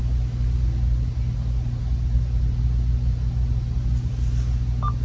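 Steady low hum with a faint short beep about five seconds in.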